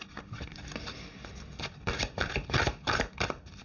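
A deck of numerology cards being shuffled by hand: soft rustling and sliding of cards, then a quicker run of crisp card flicks in the second half.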